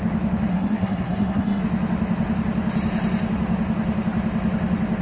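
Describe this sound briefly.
CSX diesel-electric locomotives standing and idling with a steady low throb.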